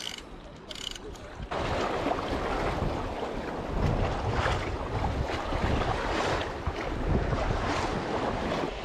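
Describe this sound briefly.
Seawater sloshing and splashing around a camera held at the surface.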